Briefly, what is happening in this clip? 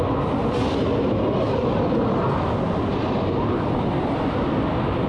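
Darkoaster roller coaster train running along its track, a loud, steady rumble heard from the front row.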